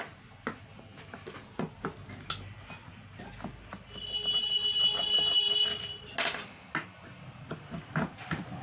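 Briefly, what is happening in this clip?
Screwdriver clicking and scraping on the screws of a ceiling fan's metal motor housing as the screws are undone, with scattered metal knocks.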